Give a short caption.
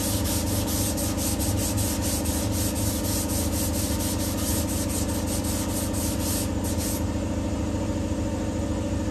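Hand sanding of body filler on a car's rear quarter panel: sandpaper on a block rubbed rapidly back and forth in long runs, with a few short breaks. A steady low hum runs underneath.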